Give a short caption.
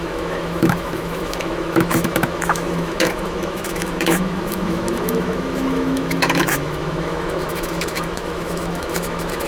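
Paper rustling and crinkling as layered sheets and cut-outs on a crayon drawing are handled, lifted and folded back, with scattered sharp taps and scrapes over a steady low hum.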